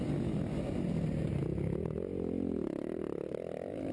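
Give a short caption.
Motocross bike engine at racing speed, revving hard and dropping back again and again as the rider works through corners and a jump, heard from a camera mounted on the bike.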